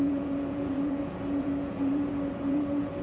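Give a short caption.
Tram running between stops, heard from inside the car: a steady rumble of wheels on rails with a steady hum at one pitch.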